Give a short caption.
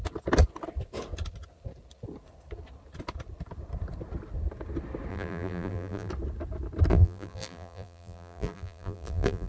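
Scattered plastic clicks, knocks and rattles as the wheel module and parts of a Vileda VR302 robot vacuum are handled and fitted back into its housing.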